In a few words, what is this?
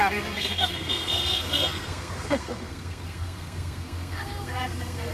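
vehicle engine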